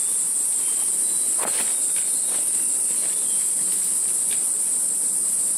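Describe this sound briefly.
Steady high-pitched drone of insects.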